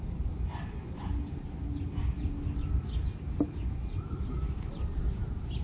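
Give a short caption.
Outdoor ambience.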